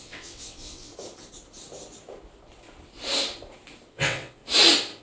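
Whiteboard duster wiping the board: soft rubbing, then three louder swishes between about three and a half and five seconds in.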